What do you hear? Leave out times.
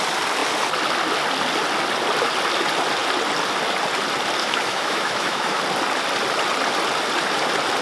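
Shallow stream running over rocks, a steady rush of water.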